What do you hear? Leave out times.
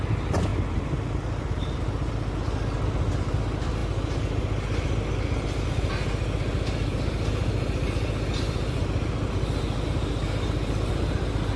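Diesel engine of a heavy low-bed truck idling with a steady low hum, with a few short clinks and knocks over it.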